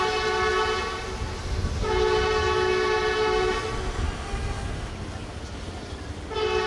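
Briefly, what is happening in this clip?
Diesel locomotive horn, a Progress Rail MDGT42ACL on an approaching train, sounding three long chord blasts.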